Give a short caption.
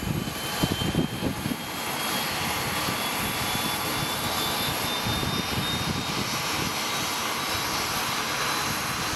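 Cessna Citation 560 XLS's Pratt & Whitney PW545A turbofan starting up. A steady high whine sounds first.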